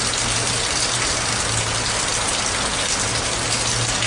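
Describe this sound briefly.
Rain falling steadily.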